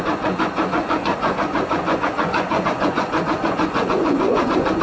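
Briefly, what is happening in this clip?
Mariloo, a 12.25-inch gauge steam locomotive, running under steam with a rapid, steady exhaust beat and the rattle of the train on the rails.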